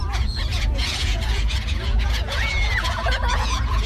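A flock of black-headed gulls calling over one another in short overlapping cries, with one longer call about two and a half seconds in, over a steady low rumble.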